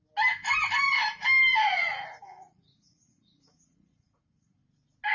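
Red junglefowl rooster crowing: one crow of about two seconds, then a second crow starting near the end.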